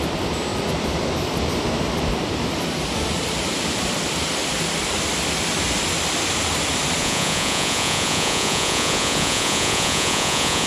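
Steady rush of a small waterfall spilling over a rock ledge into a pool, growing a little louder and brighter about three seconds in.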